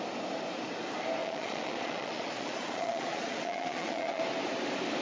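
Steady outdoor background noise, an even hiss and rumble, with a few short, faint tones rising above it now and then.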